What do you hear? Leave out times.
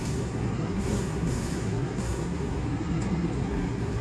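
Seoul Metro Line 4 4000-series electric train with Mitsubishi GTO VVVF traction running between stations, heard from inside a car: a steady heavy rumble of wheels and running gear, with short hissing squeals high up at intervals.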